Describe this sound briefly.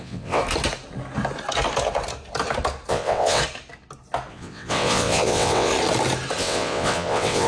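Die-cast toy cars clattering and rattling on a plastic Hot Wheels playset track: a dense run of small clicks and knocks of metal against plastic, with two short lulls.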